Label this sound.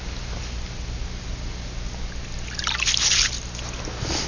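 ice skimmer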